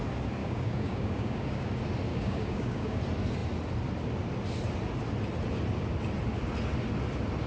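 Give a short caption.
Ashok Leyland diesel bus engine and road noise heard from the driver's cabin, a steady loud drone while cruising through a road tunnel.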